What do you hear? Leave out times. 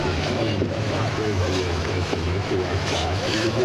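Many children's high voices chattering and calling out, over a steady low machine drone.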